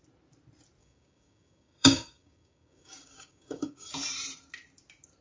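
A metal spoon serving stew into a ceramic bowl: one sharp clink about one and a half seconds in, then a few more clinks and the wet slop of beans and sauce dropping into the bowl, followed by small light ticks.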